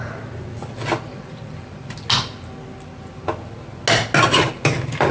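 A serving spoon knocking against a steel cooking pot and a non-stick wok as curry is scooped out and spread on rice: scattered sharp clicks, one loud one about two and a half seconds in, then a quick cluster of louder knocks near the end.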